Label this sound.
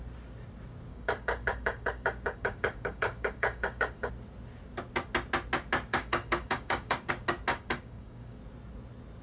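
turntable cover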